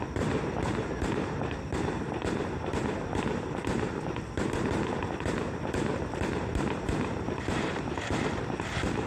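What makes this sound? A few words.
fireworks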